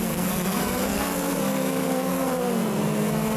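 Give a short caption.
MJX Bugs 3 quadcopter's brushless motors and propellers whining, heard from its own onboard camera, the pitch rising and falling continually as the throttle changes.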